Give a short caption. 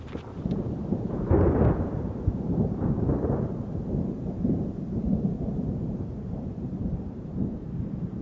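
Thunder rumbling over a steady noise like rain.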